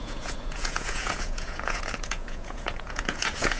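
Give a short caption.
Paper rustling and crinkling as sheets of printed paper and a paper envelope are handled, unfolded and folded flat.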